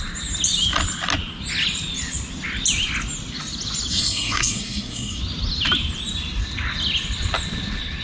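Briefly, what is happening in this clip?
Wild songbirds chirping and calling, many short scattered calls overlapping, with a few thumps.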